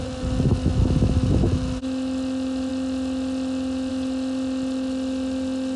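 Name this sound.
macerator pump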